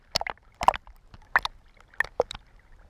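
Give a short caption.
Water sloshing and gurgling around an underwater camera.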